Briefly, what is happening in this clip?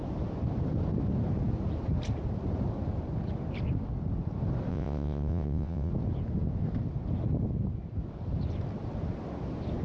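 Wind buffeting the microphone: a loud, low rumble that swells and eases with the gusts. A few faint, brief high sounds come through now and then.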